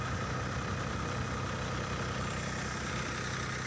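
Tractor diesel engine running steadily with an even low throb, driving a paddy thresher.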